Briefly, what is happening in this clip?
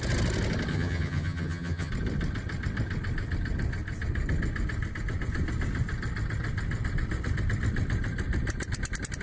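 Boat engine idling steadily with an even, rapid beat.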